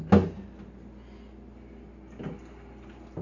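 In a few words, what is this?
slow cooker crock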